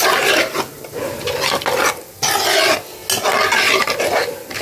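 Steel spoon stirring a thick tamarind egg curry in a metal pan, scraping against the pan in strokes about once a second.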